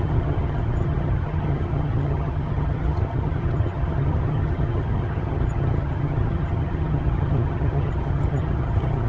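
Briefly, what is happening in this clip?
Steady driving noise inside a Maruti Suzuki Baleno's cabin: a constant low rumble of engine and road, with an even hiss above it.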